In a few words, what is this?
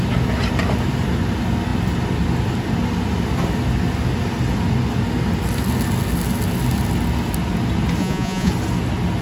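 kitchen machinery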